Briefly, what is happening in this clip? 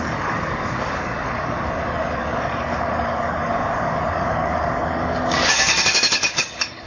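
Corded electric demolition hammer driving a steel Oz Post ground-spike anchor into the soil.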